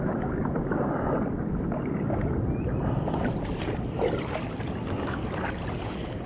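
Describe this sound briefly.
Kayak being paddled across calm water: a double-bladed paddle dipping and pulling through the water stroke after stroke.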